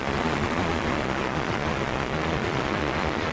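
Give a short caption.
Steady rush of falling water from a waterfall, a continuous even roar without pauses.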